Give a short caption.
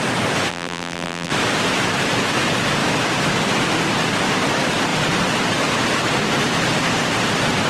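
Steady rush of water from a tall waterfall that is mostly frozen into an icefall, with water still falling over its upper tiers: an even hiss with no lulls.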